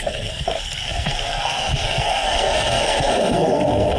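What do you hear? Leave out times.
Sea water heard through an underwater camera just above a sandy bottom.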